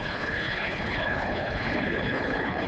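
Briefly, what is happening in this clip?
Mitsubishi F-2A fighter's single F110 turbofan at low taxi power.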